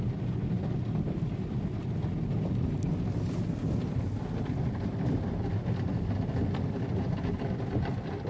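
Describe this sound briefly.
Car wash water spray drumming on a car.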